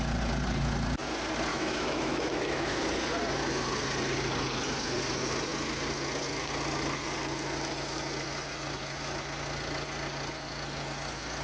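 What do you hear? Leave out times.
Diesel engine of a Case 580E backhoe loader running under load while its front bucket pushes a wooden shed over gravel.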